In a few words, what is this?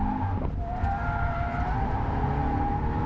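tire squeal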